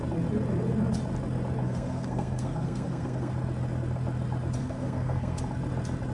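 Steady low background hum, with a few faint scattered ticks.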